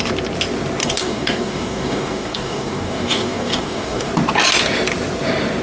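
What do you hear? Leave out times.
Small metal clicks and clinks of a ring terminal, bolt and nut being fitted by hand onto a lead-acid battery's positive terminal clamp and tightened with a screwdriver.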